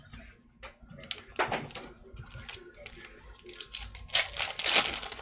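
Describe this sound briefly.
Foil trading-card pack being handled and torn open, crinkling and crackling.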